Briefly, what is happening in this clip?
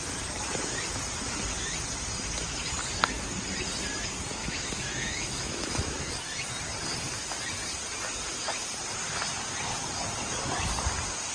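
A steady chorus of insects chirring high and continuously, with scattered soft footsteps and scuffs on a paved path.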